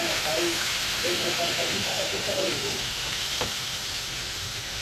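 Masala-coated rohu fish pieces sizzling steadily in hot oil in a frying pan as they are turned over with a steel spoon. A single sharp tap comes a little past halfway.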